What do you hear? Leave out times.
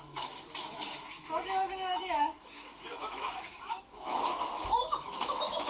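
Voices of several people in amateur video clips playing back, over background noise.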